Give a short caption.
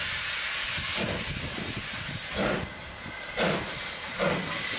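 Ivatt 2MT 2-6-2 tank engine 41312 starting its train: a loud hiss of steam.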